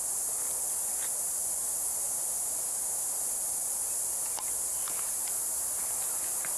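Steady high-pitched insect chorus, with one sharp click about four and a half seconds in and a few faint short high notes.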